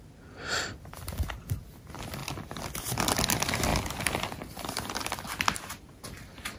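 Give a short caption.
Thin plastic shopping bag crinkling and rustling as a cat shifts about inside it.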